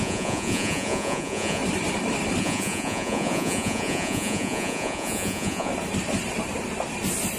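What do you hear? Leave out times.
A train running along the rails, heard from on board: a loud, steady noise of wheels and carriage.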